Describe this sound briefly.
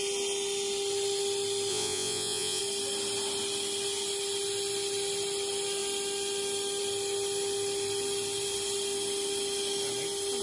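CNC router spindle turning an end mill through an aluminium block, a steady whine over the continuous hiss of the cut.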